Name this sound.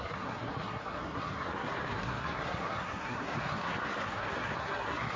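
traffic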